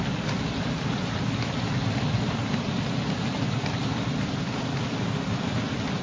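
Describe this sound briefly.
Model freight train running past close by: a steady mechanical rattle and whirr of the model locomotives and many wagon wheels rolling on the track, with small scattered clicks.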